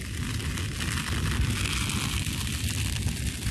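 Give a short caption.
Wildfire crackling as flames burn through dry undergrowth and small trees.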